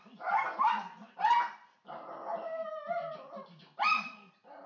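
Dog barking: three sharp barks in the first two seconds and another about four seconds in. Between them comes a wavering, drawn-out whine.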